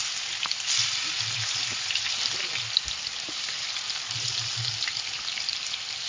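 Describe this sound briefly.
Spice-marinated fish pieces shallow-frying in hot oil in a pan.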